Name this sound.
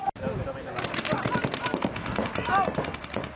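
paintball marker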